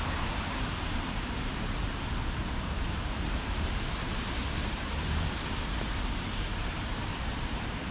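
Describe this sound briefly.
Steady road traffic noise with a low rumble from motor vehicles on a city street.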